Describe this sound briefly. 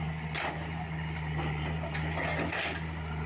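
Komatsu PC200 hydraulic excavator's diesel engine running steadily as the machine digs and moves soil, with frequent sharp clanks and knocks from the working bucket and arm.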